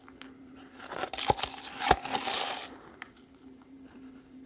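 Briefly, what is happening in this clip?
Thin clear plastic cup and its wrapping crinkling and crackling as fingers handle it close to the microphone.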